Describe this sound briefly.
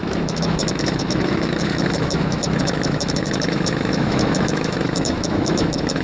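Off-road motorcycle engine running over a gravel track, heard from the rider's helmet.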